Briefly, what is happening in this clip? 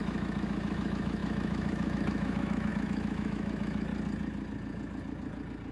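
JCB 3CX backhoe loader's four-cylinder diesel engine idling steadily.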